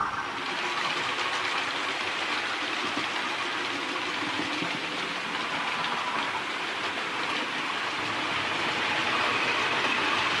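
00 gauge model train of Bachmann Mk1 and Hornby Pullman coaches running past on the layout's track: a steady whirr and light rattle of small wheels on the rails, growing a little louder near the end.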